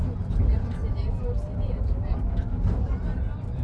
Anykščiai, Lithuania, back to trainstation
tourist train returns to trainstation
31 August 2014, ~15:00